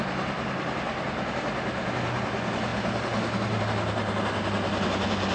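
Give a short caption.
Gresley V2 three-cylinder steam locomotive 4771 'Green Arrow' approaching under steam with a train of teak coaches, growing steadily louder as it nears and passes.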